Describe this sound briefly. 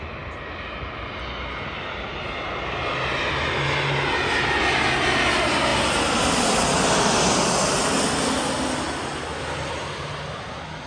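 Airbus A320neo with Pratt & Whitney geared turbofan engines passing low overhead on landing approach.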